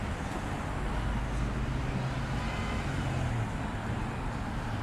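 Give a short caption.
Road traffic: motor vehicle engines running and passing, a steady noisy hum with low engine tones that rise and fade.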